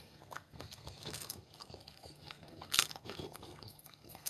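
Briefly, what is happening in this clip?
Beagle eating from a stainless steel bowl: irregular chewing and crunching with sharp clicks.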